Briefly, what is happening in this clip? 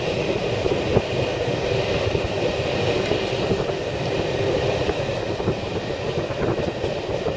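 Steady running noise of a train heard from inside the carriage: a continuous rumble of wheels on the rails with a few faint clicks.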